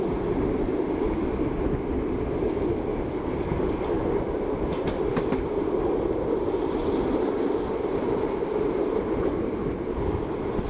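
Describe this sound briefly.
Passenger train running at speed behind an SU45 diesel locomotive, heard from an open coach window: a steady rumble of wheels on the rails with some rail-joint clatter.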